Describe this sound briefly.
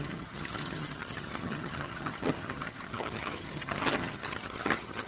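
Mountain bike being ridden over rough trail: a steady rumble and crackle of tyres on the ground, with scattered sharp rattles and knocks from the bike.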